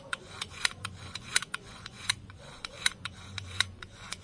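Sharp, irregular clicks, a few a second, from the butterfly flap of a removed Nissan Pixo throttle body being worked open and shut by hand while it is cleaned with brake cleaner. A faint steady hum lies underneath.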